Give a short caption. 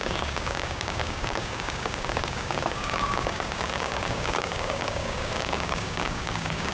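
Rain falling steadily, a constant hiss scattered with the irregular ticks of individual drops.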